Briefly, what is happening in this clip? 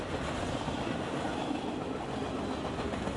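Freight cars of a mixed manifest train rolling past at speed: a steady rumble of steel wheels on rail, with clickety-clack and rattling from the cars.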